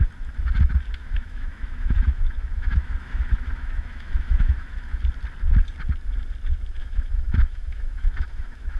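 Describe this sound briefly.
Mountain bike ridden fast over a dirt singletrack, heard from a microphone on the moving bike: wind buffets the microphone with a constant low rumble, and frequent knocks and rattles come as the bike jolts over bumps and roots.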